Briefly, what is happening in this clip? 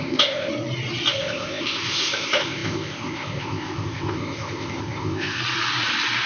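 Scallops and shrimp stir-frying in a wok.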